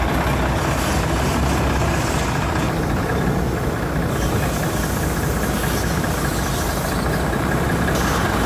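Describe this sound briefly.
Heavy diesel engine of a Volvo tractor unit running as the truck and its tipper trailer move off slowly.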